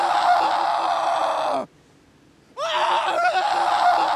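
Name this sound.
scream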